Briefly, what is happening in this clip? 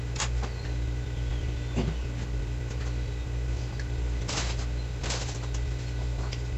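Scattered sharp taps and clicks, about six.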